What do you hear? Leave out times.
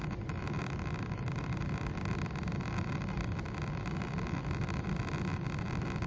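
Steady cabin noise of a Boeing 777-300 in flight: a loud, even, low rush of engine and airflow noise heard from a window seat beside the wing, unchanging throughout.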